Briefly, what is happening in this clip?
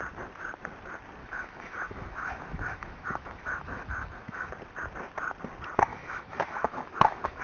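A Friesian horse walking.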